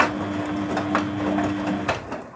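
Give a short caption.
Grundig GWM4762WE20 front-loading washing machine turning its drum.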